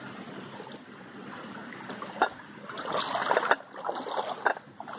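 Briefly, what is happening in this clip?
Shallow stream trickling, with bursts of splashing from a dog wading through the water.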